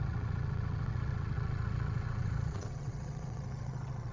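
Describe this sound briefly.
Motorcycle engine running steadily while riding.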